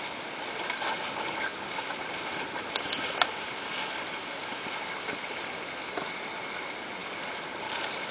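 Steady rush of water and wind around a small sailing dinghy under way. Three short sharp clicks come about three seconds in.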